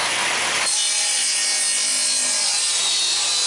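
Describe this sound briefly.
Table saw ripping a pine 2x8 lengthwise.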